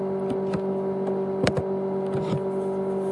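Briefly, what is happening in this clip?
A 500 GB USB hard drive running loudly with a steady, even hum, with faint scattered clicks and one sharper click a little past the three-quarter mark.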